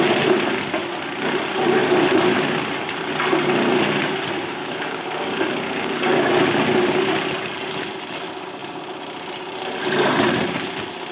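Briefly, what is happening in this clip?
Electric chaff cutter with a 3 hp motor running with a steady hum, its blades chopping green fodder stalks.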